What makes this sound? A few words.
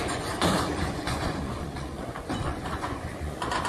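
shipping containers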